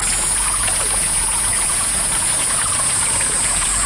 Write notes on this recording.
Birdsong, Traffic Sound, Stream, Frogs sound, Zoom H2n MS +XY